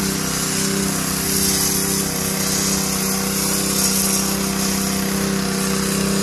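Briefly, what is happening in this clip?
Small engine of a sealcoat spray rig running steadily with a constant hum, while sealer hisses out of the spray wand onto the asphalt.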